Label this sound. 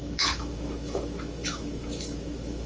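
spoon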